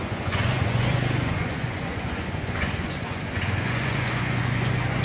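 Street traffic with motorbike and car engines passing close by, swelling about half a second in and again near the end.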